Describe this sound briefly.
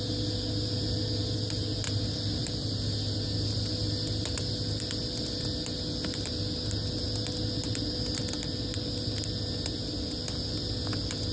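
Wood fire of sticks and logs burning in an outdoor steel fireplace, crackling with many small irregular pops over a steady background hum.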